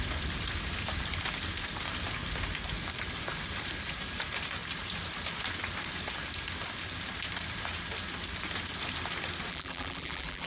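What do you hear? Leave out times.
Steady thunderstorm rain falling, with many small sharp drop ticks over an even hiss.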